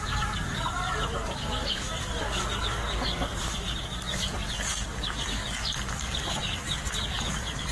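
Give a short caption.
Five-day-old Javanese village chicks peeping continually in quick, high chirps, while the mother hen clucks now and then.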